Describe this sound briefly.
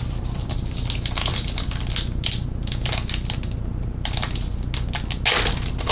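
Baseball card pack wrappers being torn open and crinkled by hand, in irregular crackling bursts.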